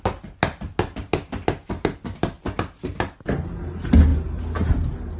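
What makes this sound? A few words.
cockatoo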